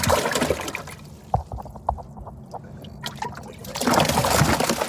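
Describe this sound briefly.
A bluegill splashing in the water of a plastic cooler as it is dropped in and thrashes.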